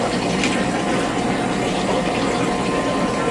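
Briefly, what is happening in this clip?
Aquarium filter pump running steadily, with a constant rush of moving water and a faint steady hum.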